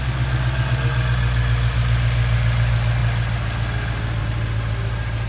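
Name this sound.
car engine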